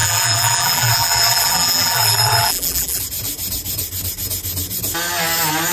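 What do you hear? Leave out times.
Cordless rotary tool spinning a brass wire wheel against brass blowtorch parts: a steady motor whine with a rasp of bristles on metal.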